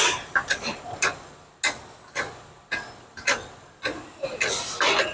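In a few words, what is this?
fluid pump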